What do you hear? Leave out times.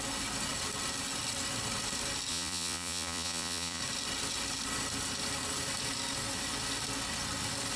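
Metal-cutting band saw running with its blade sawing through a steel bar.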